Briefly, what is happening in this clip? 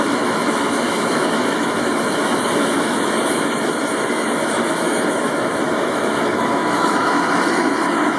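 Homemade waste-oil Turk burner running, its flames and the electric blower feeding it air making a steady roar with a faint steady whine.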